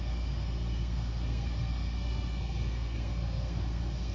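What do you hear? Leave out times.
Interior running sound of an E257 series 2000-subseries electric train cruising: a steady low rumble of wheels on rail.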